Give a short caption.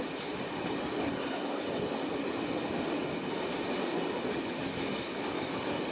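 Passenger train running on the rails, heard from an open coach window: a steady rolling noise of wheels on track.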